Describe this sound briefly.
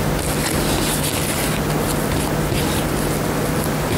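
Hands pressing a ball of bread dough flat on a bamboo cutting board and folding its edges back in.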